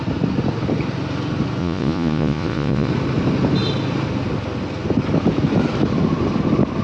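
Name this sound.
motorcycle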